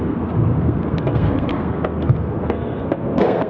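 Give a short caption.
New Year's fireworks and firecrackers going off all over a city at once: a dense, unbroken crackle of pops and bangs.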